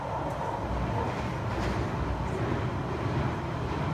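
Loud, steady rumble and roar of a moving vehicle, with strong low-pitched noise and no speech.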